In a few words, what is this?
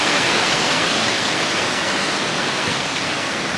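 hiss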